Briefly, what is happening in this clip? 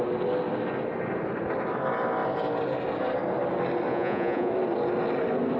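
NASCAR Craftsman Truck Series race trucks' V8 engines running on a road course, their notes rising and falling repeatedly as the trucks accelerate, shift and brake through the corners.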